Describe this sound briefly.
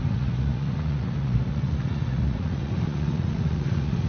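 A vehicle engine running steadily, its pitch shifting slightly now and then.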